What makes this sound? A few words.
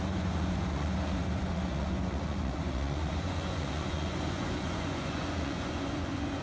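excavator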